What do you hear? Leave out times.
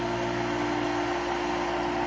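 Simulated CNC lathe sound from a simulator app: a steady machine hum with a fixed tone, the spindle running and the tool cutting.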